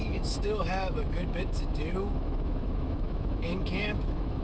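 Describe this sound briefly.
Steady low road rumble and tyre noise inside a moving car.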